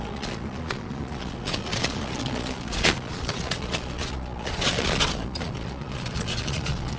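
Aluminium foil crinkling and crackling as it is pulled open from around a rack of smoked pork ribs, with irregular crackles throughout and a sharper crack about two and a half seconds in.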